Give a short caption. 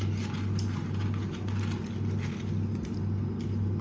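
Soft scattered clicks and crackles of eating: French fries picked up by hand from a plate, a cardboard box touched, and chewing.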